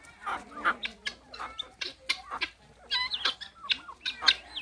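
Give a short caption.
Free-range chickens clucking, a flock of hens calling on and off.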